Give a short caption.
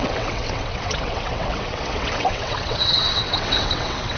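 Small lake waves lapping and trickling along the shore, a steady watery wash with a few faint clicks.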